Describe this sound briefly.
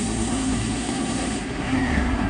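Dynapac CT300 padfoot compactor's diesel engine running while it pushes soil with its dozer blade.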